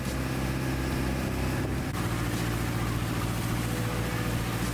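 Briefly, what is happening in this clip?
Fishing boat's engine running steadily under way, a deep drone with a steady hiss above it.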